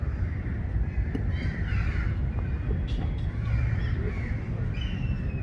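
Several short bird calls, with a longer, slightly falling call near the end, over a steady low rumble.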